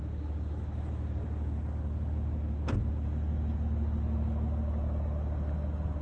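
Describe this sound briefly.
Aston Martin V12 Vantage S's naturally aspirated V12 idling steadily.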